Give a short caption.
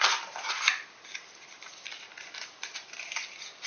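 Handling noise from small plastic phone accessories and their packaging.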